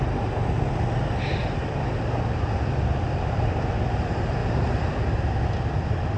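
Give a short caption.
Steady city street traffic heard while riding along a road: a continuous low rumble of engines and tyres.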